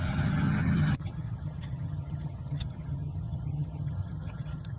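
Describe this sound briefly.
CFMOTO ZFORCE 1000 side-by-side buggy's V-twin engine running under load through mud.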